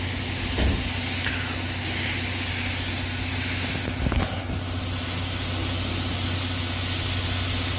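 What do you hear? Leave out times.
C11 tank steam locomotive standing with steam hissing steadily, over a low steady hum.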